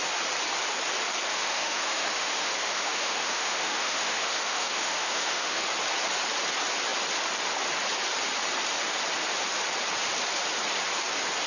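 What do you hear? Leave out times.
Steady rain falling: an even, unbroken hiss with no thunder.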